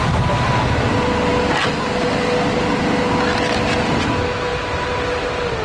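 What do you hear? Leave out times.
Steady hum and hiss of machinery.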